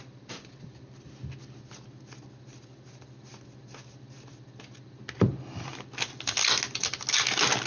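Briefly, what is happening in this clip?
Trading-card pack wrappers from 2024 Topps Heritage Baseball being torn open and crinkled by hand, in two bouts.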